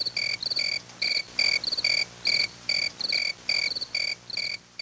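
Crickets chirping in a steady, even run of short chirps, about three a second, some broken into quick trills: the comedy 'crickets' effect of awkward silence after a joke.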